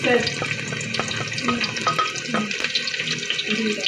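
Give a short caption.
Cubed potatoes frying in hot oil in a steel wok.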